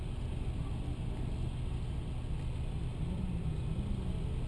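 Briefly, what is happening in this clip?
MINI Cooper S JCW GP's turbocharged four-cylinder engine idling steadily, heard from inside the cabin while the car stands still.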